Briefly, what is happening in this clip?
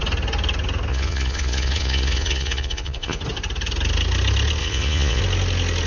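Tractor engine running steadily with a low rumble.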